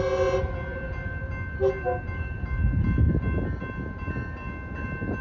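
Metrolink train horn blowing for a grade crossing: a long blast that ends about half a second in, then a short blast about one and a half seconds in, part of the long-long-short-long crossing signal. After that comes the rising rumble of the approaching train, under the crossing's warning bell ringing steadily.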